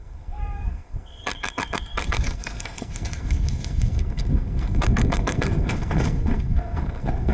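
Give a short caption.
Airsoft guns firing in rapid bursts.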